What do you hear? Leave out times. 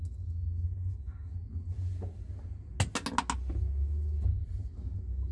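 A thin pointed tool tapping and prying at the plastic centre cap of a Samsung top-loader's pulsator.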